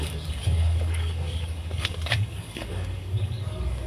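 Steady low rumble of handling noise on a phone microphone, with a few faint light clicks and crinkles from the plastic bag wrapped round a grape bunch as a hand holds it.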